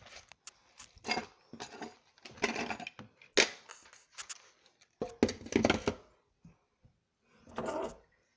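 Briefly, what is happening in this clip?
A string of knocks and thumps.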